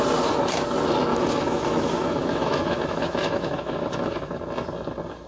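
Single-serve coffee maker running with a steady hum that fades over the last couple of seconds, with a sharp click a little under a second in.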